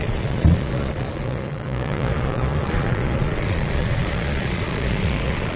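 Pickup truck engines running steadily with a low rumble, with wind noise on the microphone. A short knock sounds near the start.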